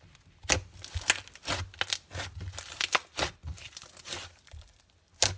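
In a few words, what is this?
slime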